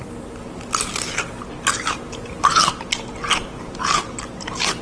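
Crunching bites and chewing of a whole pickled cucumber, about seven sharp crunches at an uneven pace.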